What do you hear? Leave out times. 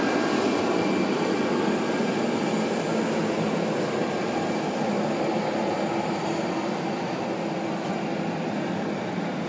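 Steady airport apron noise around a parked airliner: a continuous rumble with a steady whine and several held tones from aircraft and ground equipment.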